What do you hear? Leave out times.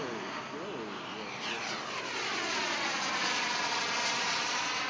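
Model gas turbine of an RC Lockheed T-33 jet in flight.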